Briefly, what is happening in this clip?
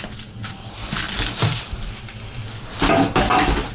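Cardboard boxes and parts packaging being handled.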